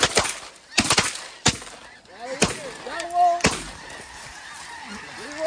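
A volley of shotgun shots over snow geese, a quick cluster and then single shots about a second apart, with snow goose calls among and after the shots.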